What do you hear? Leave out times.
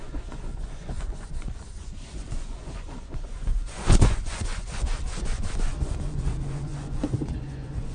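Terry applicator pad rubbing leather conditioner into a leather car seat, in quick repeated strokes.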